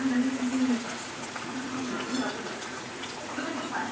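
Thick curry gravy bubbling at a boil in a wok, with pieces of fried fish being slid into it.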